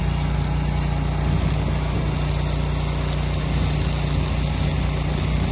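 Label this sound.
engine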